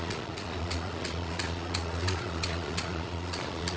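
Processed cheese being grated on a flat stainless-steel hand grater: short, scratchy strokes repeating about four times a second.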